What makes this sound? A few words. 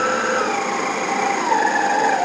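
stand mixer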